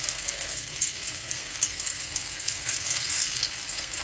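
Floured pieces of pollock frying in hot oil in a skillet: a steady sizzle with scattered small pops.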